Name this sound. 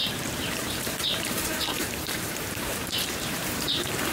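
puppies eating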